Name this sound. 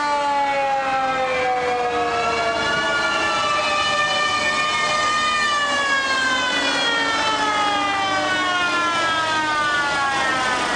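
siren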